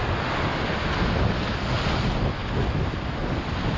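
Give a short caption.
Sea waves breaking and washing over shoreline rocks, with wind buffeting the microphone as a steady low rumble.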